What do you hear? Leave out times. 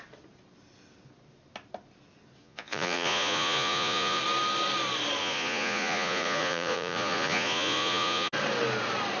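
Ninja countertop blender: a few sharp clicks as the lid is fitted and latched.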